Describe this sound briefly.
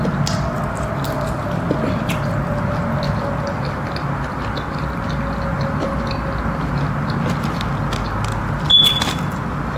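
A person chewing fried fish and fries with the mouth closed, faint, with small scattered mouth clicks.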